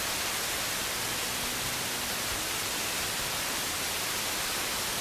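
Hiss and static from an FM tuner on a weak, distant FM station. The signal is mostly buried in noise, with the station's audio only faintly showing through for a moment about a second in.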